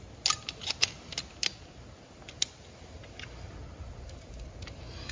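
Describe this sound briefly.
Scattered light clicks and taps from handling a casement hinge.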